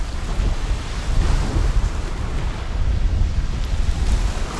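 Small sea waves washing onto a pebble beach, with wind buffeting the microphone in a heavy low rumble.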